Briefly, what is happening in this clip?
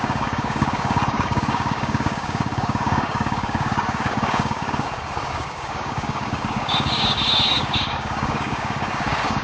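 Motorcycle engine running while riding, with fast, steady low pulsing.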